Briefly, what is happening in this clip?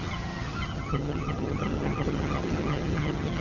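Sea waves and wind, with many short bird chirps over them.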